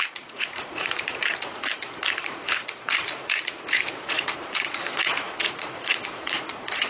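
Small, uneven metal clicks and scrapes, several a second, as a hand tool turns and tightens the threaded end of a JP Silent Captured Spring buffer assembly.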